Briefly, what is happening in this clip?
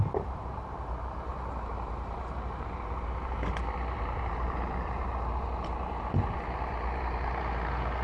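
Splitting maul (a 2.5 kg Cyclone splitter) striking firewood rounds.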